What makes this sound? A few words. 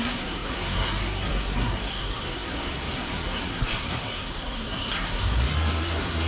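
band saw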